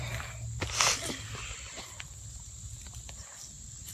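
Dry leaves and grass rustling close to the microphone, with a louder rustle about a second in and a few faint ticks after it, over a steady high drone of insects.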